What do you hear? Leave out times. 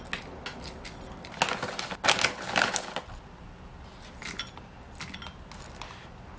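Food-prep handling sounds: spoons clinking and scraping against a glass bowl and a glass jar of thick Greek yogurt, with stretches of plastic packaging rustling as bags of toppings and granola are handled and spooned into the bowl.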